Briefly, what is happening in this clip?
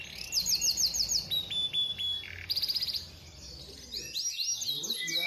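Canary singing: fast trills of rapidly repeated high notes and quick falling slurs.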